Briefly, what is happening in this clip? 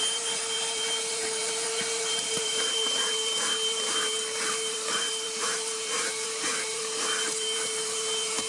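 HoLIFE 14.8-volt cordless handheld vacuum cleaner running with a steady high whine as its nozzle works over car upholstery and carpet.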